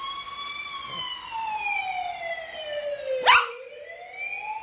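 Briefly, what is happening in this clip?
Emergency vehicle siren on a slow wail.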